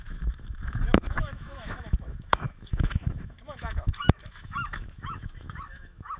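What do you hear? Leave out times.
Brown pelican mouthing the GoPro at close range.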